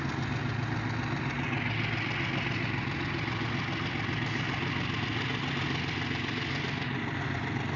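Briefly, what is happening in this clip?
Two GE B23-7 diesel-electric locomotives running steadily under load as they pull a freight train past.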